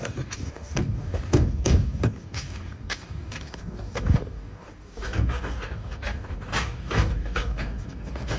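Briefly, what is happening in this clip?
Irregular clicks, knocks and rustling as the door of a 2001 Nissan Patrol is opened by its outside handle and someone climbs into the cabin and handles the dashboard and controls.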